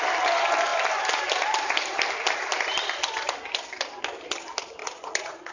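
Audience applauding with voices mixed in, after a performance ends; the clapping is strongest at first, then thins out and fades.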